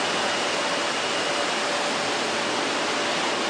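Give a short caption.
Mountain river rushing over rocks in rapids: a steady, even wash of water noise.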